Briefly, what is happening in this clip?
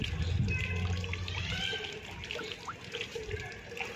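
Tap water running onto a leg of mutton and splashing into a steel bowl below as the meat is rinsed and turned by hand, with irregular splashes and handling knocks.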